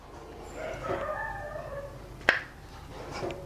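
A faint, drawn-out animal call lasting about a second, followed by a single sharp click about two and a half seconds in.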